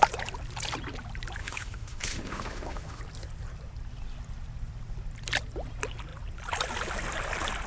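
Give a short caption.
Kayak paddle strokes in calm water: the blade dipping and water trickling and splashing off it.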